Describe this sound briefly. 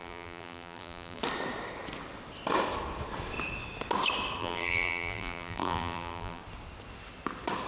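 Tennis ball struck back and forth in a baseline rally on a hard court.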